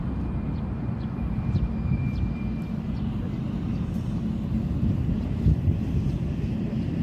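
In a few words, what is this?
engine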